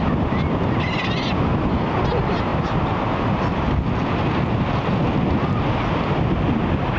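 Gulls calling now and then as a flock crowds in, under a loud, steady rush of wind on the microphone.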